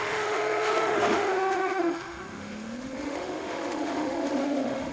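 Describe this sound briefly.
African forest elephants calling.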